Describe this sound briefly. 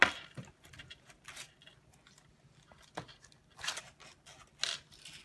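Clear plastic toy packaging crinkling and clicking in irregular bursts as small plastic pony figures are wiggled out of it.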